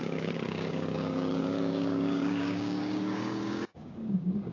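Racing powerboat engine running flat out, a loud steady high-pitched drone whose pitch creeps up gradually. It cuts off abruptly near the end and gives way to a quieter, uneven engine rumble from an offshore powerboat in rough water.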